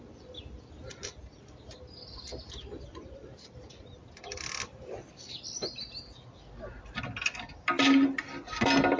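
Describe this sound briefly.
Metal parts and tools being handled.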